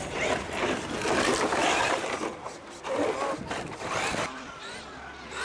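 Electric radio-controlled rally car driving on a gravel track, its motor whining and changing pitch with the throttle over the noise of the tyres on the gravel.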